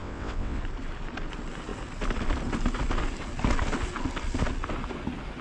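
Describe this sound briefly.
Mountain bike riding fast down a dry dirt trail: tyres crunching over loose dirt and rocks with the bike rattling and clattering over bumps, under a steady low wind rumble on the microphone.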